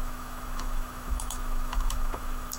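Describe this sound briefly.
Computer mouse clicking about half a dozen times, mostly in quick double clicks, over a faint steady hum.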